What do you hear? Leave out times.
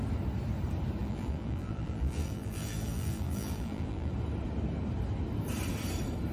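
Tank wagons of a long freight train rolling past at close range: a steady low rumble of steel wheels on the rails.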